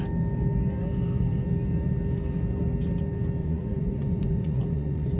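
Cabin noise of an Airbus A321-231 taxiing with its IAE V2500 engines at idle: a steady low rumble with a steady engine whine of several held tones above it, heard from inside the cabin.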